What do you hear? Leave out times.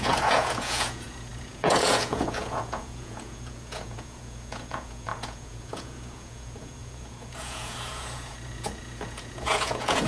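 A steel square being slid, shifted and set down on cardboard, with scrapes and knocks.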